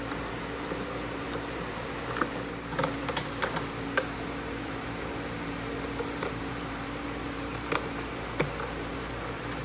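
Light plastic clicks and taps as a car headlight assembly is handled and wiring connectors are pushed into its HID ballast, a few around three to four seconds in and more near the eight-second mark, over a steady hum.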